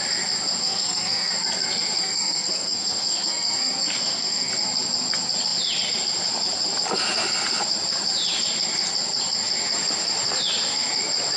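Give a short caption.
Steady, high, pulsing insect chorus.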